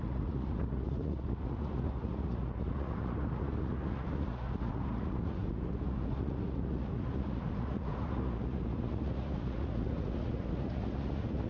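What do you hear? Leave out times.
Steady, loud wind rumble on the microphone of a GoPro filming from a moving car, with vehicle road noise underneath.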